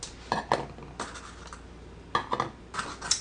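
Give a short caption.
Eggs being set one at a time into the perforated metal steamer tray of a microwave egg cooker, with a string of short knocks and clinks as the shells meet the metal and each other.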